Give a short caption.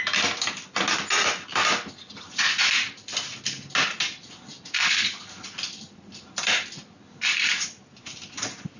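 Irregular clicks, taps and short rattles of parts and hand tools being handled during motorcycle assembly, with no steady rhythm and a few louder sharp knocks.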